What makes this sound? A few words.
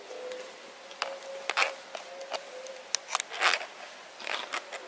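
tweezers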